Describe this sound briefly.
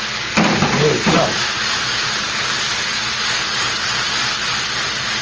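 Bell peppers and chopped capers sizzling steadily in a hot pan of oil with red wine vinegar, the liquid boiling down to reduce.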